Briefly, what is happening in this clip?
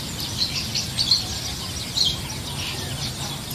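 Small birds chirping over a steady outdoor background hum.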